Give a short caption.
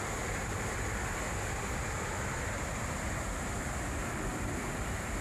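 Steady rush of water falling into the National September 11 Memorial's reflecting pools, an unbroken, even roar with no change over its length.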